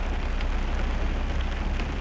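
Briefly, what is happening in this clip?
Steady rain and wet-road noise from a car driving in the rain, over a deep low rumble.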